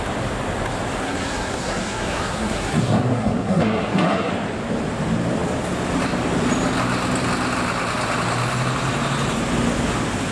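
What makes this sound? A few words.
car engine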